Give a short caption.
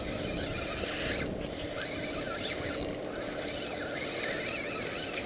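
Steady outdoor wind and water noise at the shoreline while a striped bass is played on rod and line.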